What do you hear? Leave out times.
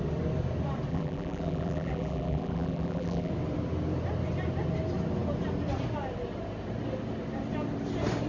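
Cabin sound of a 2012 New Flyer C40LF city bus under way.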